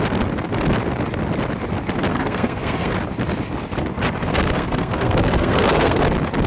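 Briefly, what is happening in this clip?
Heavy wind buffeting the microphone held out of the open doorway of a fast-running Mumbai suburban local train, over the train's running noise.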